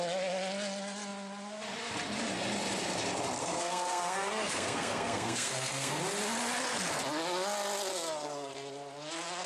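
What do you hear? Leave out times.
Mini Countryman WRC rally car's 1.6-litre turbocharged four-cylinder engine revving hard at full attack on a gravel stage, its pitch repeatedly rising and falling.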